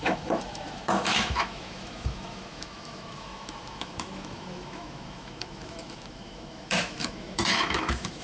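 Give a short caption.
Scattered small clicks and taps of a smartphone's plastic and metal parts being handled and pressed by hand.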